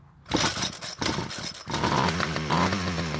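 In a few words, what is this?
string trimmer engine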